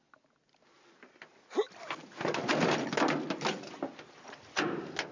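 A large Atlantic halibut hauled aboard an aluminium boat, thrashing and slapping on the metal checker-plate deck: a run of irregular thuds and knocks starting about one and a half seconds in, then two sharp knocks near the end.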